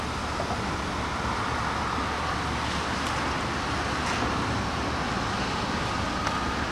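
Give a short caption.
Norfolk Southern freight train's three lead diesel locomotives approaching and rolling past, a steady engine rumble mixed with wheel noise on the rails.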